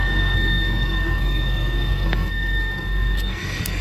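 A steady, high-pitched whistle inside the cabin of a 2016 Nissan X-Trail Hybrid: one unchanging pitch with a fainter one above it, over a low steady hum. The whistle never goes away; the car has a brake fault with stored pump-motor and accumulator-pressure codes.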